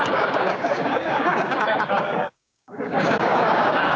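Many voices chattering and laughing together in a dense, continuous babble, which cuts out abruptly for a split second about two and a half seconds in.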